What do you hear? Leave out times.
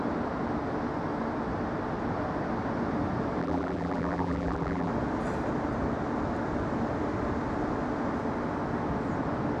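Steady, loud city noise: a constant rushing din with a faint steady hum in it, unchanging throughout.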